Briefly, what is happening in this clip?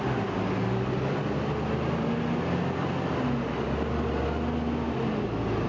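Valtra T214 tractor's six-cylinder diesel engine working under load on a silage clamp, its revs rising and falling as it drives up and down the heap.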